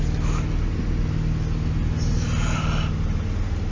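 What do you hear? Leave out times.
A steady low hum.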